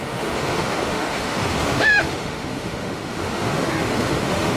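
Surf breaking and washing in over the shallows at the water's edge, a steady rushing that swells and eases. About two seconds in, a short high cry rises briefly above the surf.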